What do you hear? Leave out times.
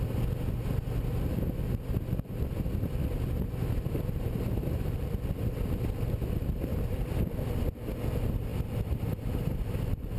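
Cruiser motorcycle's engine running at a steady cruising speed, heard from the rider's seat with rushing wind.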